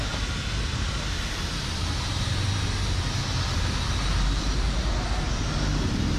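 Street traffic: a steady low engine rumble from passing vehicles, swelling about halfway through.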